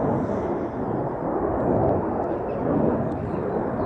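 Loud jet roar of a USAF F-15 fighter's twin engines as it flies past in the landing circuit, a dense rumble that swells and eases.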